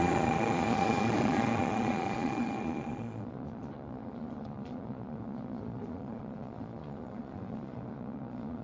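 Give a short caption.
N700-series Shinkansen train standing at a station platform, a steady noise with high whines.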